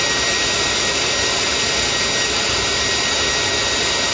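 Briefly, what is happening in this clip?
Electric heat gun's fan and element running steadily: an even blowing hiss with a faint high whine, used to warm vinyl decals so they lay down on the plastics.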